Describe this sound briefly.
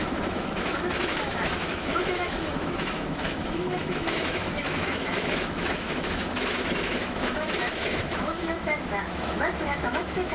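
City bus driving through town, heard from inside the cabin: a steady low engine drone with road and rattle noise.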